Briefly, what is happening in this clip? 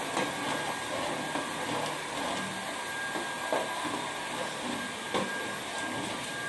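Stick vacuum cleaner running steadily with a thin high whine, dotted with frequent light knocks and clicks as it is pushed over a tiled floor.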